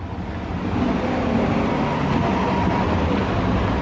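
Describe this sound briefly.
Road traffic on a wet, slushy street.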